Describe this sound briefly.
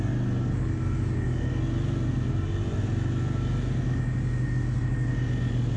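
ATV engine held at high, steady revs while its tires spin in deep mud, throwing mud: the quad is stuck in a mud hole and trying to pull out.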